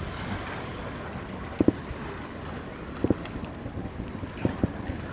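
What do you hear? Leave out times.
Distant fireworks bursting as a scattered series of sharp pops, some in close pairs, over steady wind noise on the microphone.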